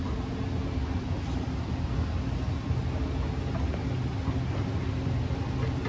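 Escalator running: a steady low mechanical rumble with a faint even hum underneath.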